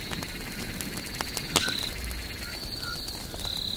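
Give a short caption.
Log campfire burning down to embers, crackling with sharp irregular pops.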